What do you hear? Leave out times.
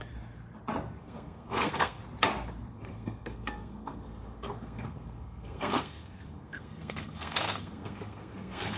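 Red-handled aviation snips cutting 26-gauge galvanized sheet steel: a series of short, crisp cuts as the blades close and push forward.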